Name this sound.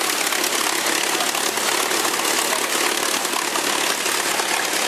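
aircraft engine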